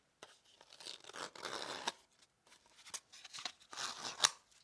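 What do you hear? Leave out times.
Paper and cardboard packaging of an Apple Watch Ultra being opened by hand.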